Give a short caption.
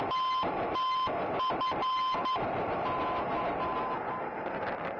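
A 245 kHz aviation non-directional beacon received on longwave radio: its Morse identifier YBA keyed as a steady beeping tone.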